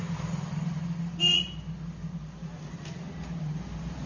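A steady low hum, with one short, loud pitched beep about one and a half seconds in, and two faint ticks near the three-second mark.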